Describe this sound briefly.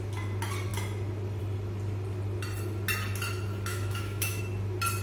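Steel spoon clinking and scraping against a small steel bowl as gram flour batter is scraped out of it into the pan.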